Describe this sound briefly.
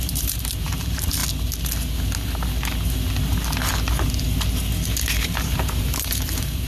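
Glitter-painted chalk block being snapped and crumbled by hand: a dense run of dry crackles and crunches from the crisp painted shell and powdery chalk.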